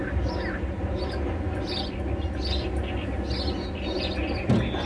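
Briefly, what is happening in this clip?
Nightingale singing.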